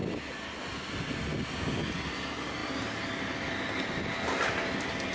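Airport apron noise beside a parked Boeing 737-800: a steady mechanical rumble with thin, high, steady whining tones running through it.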